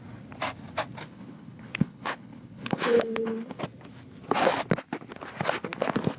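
Handling noise from a toy manure loading auger: scattered light clicks and knocks as it is picked up and moved about. The clicks come irregularly, with the loudest cluster about five to six seconds in.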